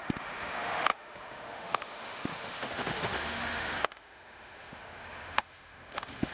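Road traffic and wind noise that swells and drops off suddenly twice, with several sharp clicks and knocks from handling the camera.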